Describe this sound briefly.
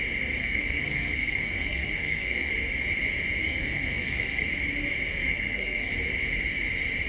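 Steady, unbroken chorus of night crickets, a continuous high trill.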